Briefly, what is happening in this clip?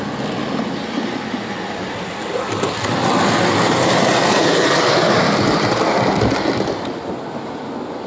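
Hornby OO gauge model Duchess class steam locomotive running round a layout.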